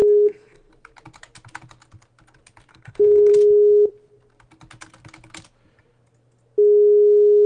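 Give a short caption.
Skype outgoing-call ringback tone.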